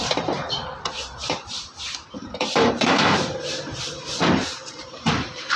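Handling noise from repair work on an electric rice cooker's wiring: pliers and wire connectors clicking and scraping against the cooker's metal base, with a longer, louder scrape a little past two and a half seconds in.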